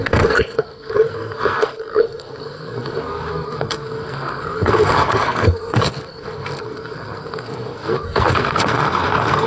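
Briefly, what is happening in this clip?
Onewheel GT ridden with a microphone inside its rail: the hub motor's whine rises and falls with speed over the rumble of the tyre.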